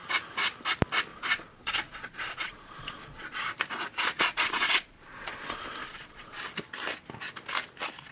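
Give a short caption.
P280 sandpaper rubbed by hand over the copper commutator of a Bosch GSR 18V Li drill's armature, cleaning off carbon-brush dirt that the repairer blames for the drill working intermittently.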